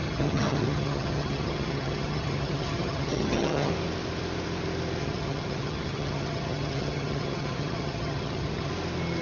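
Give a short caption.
Toyota forklift engine running steadily inside a steel shipping container, with about five loud metal bangs and clanks as drums are handled.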